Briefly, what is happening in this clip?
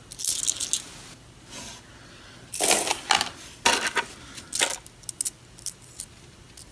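Lincoln cents clinking against each other in the hand as they are slid apart one by one and checked, in short clusters of metallic clicks with quiet gaps between.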